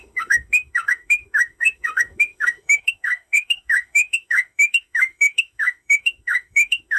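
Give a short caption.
Yellow-vented bulbul (trucukan) singing.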